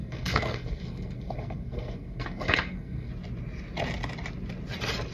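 Toy packaging and paper being handled: scattered short rustles and crinkles, with sharper ones at the start, about two and a half seconds in, and near the end.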